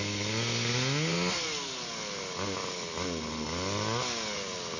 heiligenhaus - am steinbruch - motorsäge
mittags im frühjahr 07, zerteilen von baumscheiben
soundmap nrw: social ambiences/ listen to the people - in & outdoor nearfield recordings